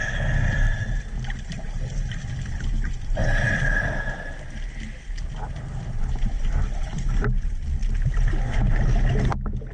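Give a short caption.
Underwater noise picked up by a camera mounted on a speargun: a steady low rumble.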